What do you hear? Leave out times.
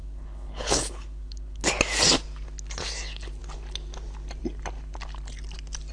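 Close-up wet chewing and mouth sounds of a person eating soft fatty braised pork, with louder bites and smacks at irregular moments over a steady low hum.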